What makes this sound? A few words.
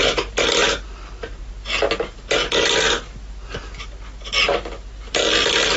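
pet bowl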